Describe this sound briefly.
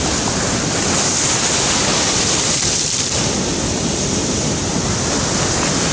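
Ocean surf breaking and washing up a sandy beach, a continuous rush of water with two louder wave crashes.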